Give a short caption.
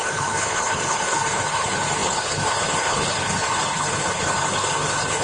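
Electric stand mixer running steadily at speed, a continuous motor whine with the whisk whipping eggs and sugar toward the ribbon stage.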